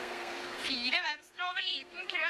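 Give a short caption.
Rally car engine heard from inside the cabin while driving hard on a snowy stage. The revs climb slowly in long pulls and drop off sharply a few times, over a steady hiss of tyre and road noise.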